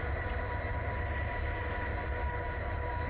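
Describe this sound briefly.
Two Indian Railways diesel locomotives pass close while hauling a loaded freight train. They make a steady deep engine rumble with a constant high-pitched whine over it.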